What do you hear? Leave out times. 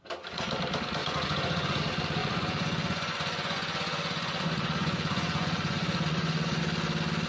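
Baja mini bike's 196 cc single-cylinder engine, fitted with a Tillotson carburetor, being pull-started.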